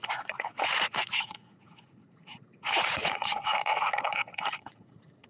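Handling noise close to the microphone: rustling and scraping as a handheld meter is moved about, in two bursts with a quiet pause of about a second between them.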